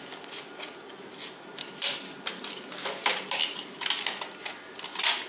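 Sharp plastic clicks and clacks from a Nerf Chewbacca Bowcaster blaster being handled and readied for another shot, about half a dozen in all, with the loudest snaps about two seconds in and near the end.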